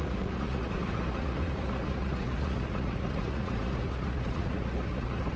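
Steady cockpit noise of a Piper J-3 Cub with its engine at idle: a low engine drone mixed with rushing air, even and unchanging, as the plane comes down over a grass runway to land.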